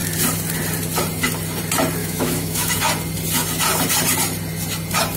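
A spatula stirs and scrapes chicken masala filling in a frying pan, making an irregular run of soft scrapes and clicks, about two a second. A steady low hum runs underneath.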